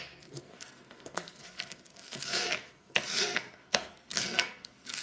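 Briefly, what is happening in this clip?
Kitchen knife cutting an onion on a plastic cutting board: repeated crunching cuts through the layers with the blade knocking on the board, coming in irregular runs of strokes.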